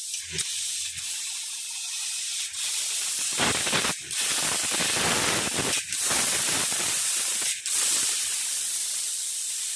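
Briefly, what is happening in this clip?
CO2 laser cutter cutting a thin board: a steady hiss of air blowing from the cutting head, growing louder.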